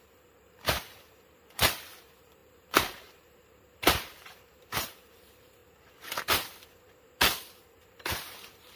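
A long blade slashing through leafy brush and thin stems: about ten sharp cuts, roughly one a second, stopping just before the end.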